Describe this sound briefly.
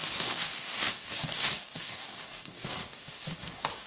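Plastic packaging rustling and crinkling as bubble wrap and bags of packing peanuts are pushed aside and handled.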